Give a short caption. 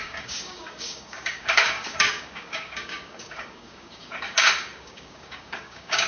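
Irregular metal clinks and knocks as black steel frame parts of a home exercise station are handled and fitted together by hand.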